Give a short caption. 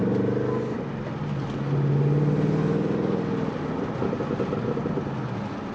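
Supercharged 2019 Mustang GT's 5.0-litre V8 accelerating through the gears, heard from inside the cabin. The engine note rises in pitch.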